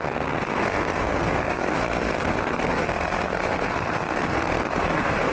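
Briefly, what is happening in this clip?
Model airplane's O.S. 40 glow engine running steadily, heard close up through a camera fixed under the fuselage.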